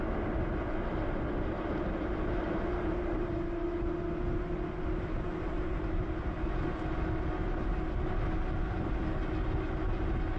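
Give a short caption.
Electric bike riding along a road: a steady whine from the drive, drifting slightly in pitch with speed, over wind and tyre rumble.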